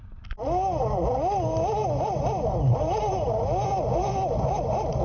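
Polaris RZR 800's twin-cylinder engine running while the side-by-side drives a dirt trail, heard onboard, cutting in abruptly about half a second in. Its revs rise and fall repeatedly, about twice a second.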